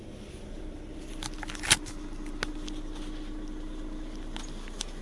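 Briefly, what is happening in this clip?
Mercedes-Benz Citaro facelift city bus's diesel engine idling steadily while the bus stands still.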